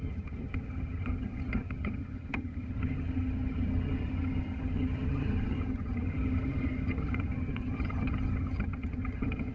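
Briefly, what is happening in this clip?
Polaris ATV engine running steadily under way with a constant low hum.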